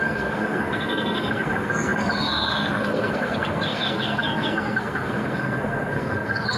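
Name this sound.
songbird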